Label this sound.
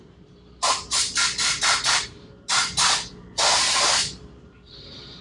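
air blow gun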